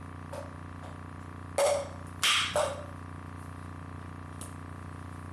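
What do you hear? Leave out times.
A 6.5-inch midbass speaker driver in free air playing a steady low bass tone, its cone moving hard, heard as a buzzing hum with steady overtones.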